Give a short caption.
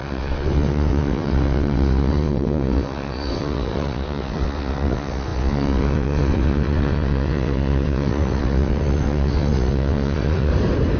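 Freight train cars rolling across a railway bridge: a continuous low rumble.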